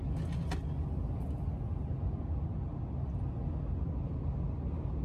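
Steady low rumble of a car driving, heard from inside the cabin, with a brief click about half a second in.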